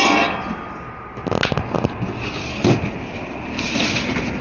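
Cardboard box being handled and pulled open, with crackling and scraping of cardboard, a cluster of clicks, and one sharp knock about three seconds in.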